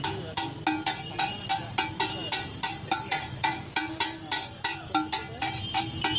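Metal spatula striking and chopping pav bhaji on a large flat tawa: a quick, regular metallic clatter of about three to four strikes a second as the vegetables are mashed.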